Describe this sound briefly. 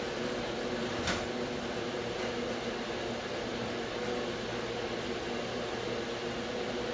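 Bullet-style personal blender running steadily at full speed, blending frozen apple pieces and other ingredients into a smoothie.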